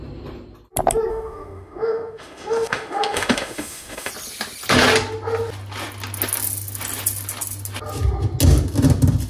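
Roasted coffee beans rattling as they are poured from a paper bag into a black stone mortar. From about seven and a half seconds in, a stone pestle crushes and grinds them, with dense crunching and heavy knocks against the mortar.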